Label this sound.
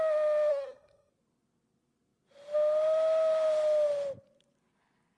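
shofar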